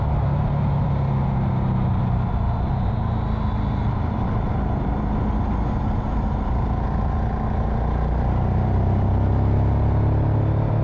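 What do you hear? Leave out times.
Royal Enfield Himalayan's 411 cc single-cylinder engine running steadily under way, its pitch stepping up and down several times as the riding speed changes, over a steady rush of wind and road noise.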